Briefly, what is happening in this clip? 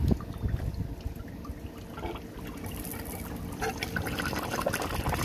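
Water pumped through an outboard's cooling jacket by a submersible pump, pouring and splashing out of the tell-tale outlet into a tub.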